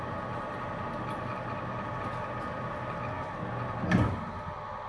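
Mini mill spindle, driven by a 900 W brushless servo motor, running an 11/32 drill bit through 6061 aluminum at about 500 RPM: a steady whine of several tones over a low hum. A single sharp knock about four seconds in.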